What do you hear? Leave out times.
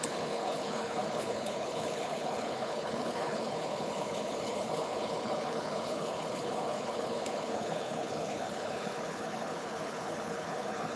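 Small gas canister stove: a couple of sharp clicks.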